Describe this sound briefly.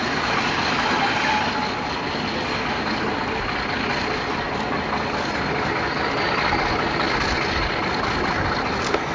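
ALCO RS11 diesel locomotive running steadily as it hauls a short passenger train slowly across a steel truss bridge.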